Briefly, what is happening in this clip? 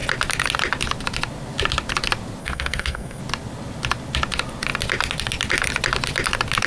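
Fast, continuous typing on a KBDfans KBD67 MKII mechanical keyboard with a brass plate and retooled Cherry MX Black linear switches: a dense run of key clacks with a few brief pauses.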